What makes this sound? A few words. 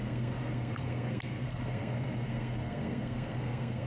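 hum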